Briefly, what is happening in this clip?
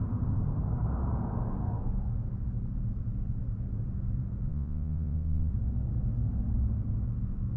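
Steady low background hum and rumble.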